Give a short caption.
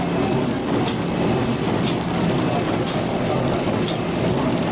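Automatic hamburger packing machine and its belt feeding conveyor running, a steady mechanical din with a low hum and fine rapid ticking.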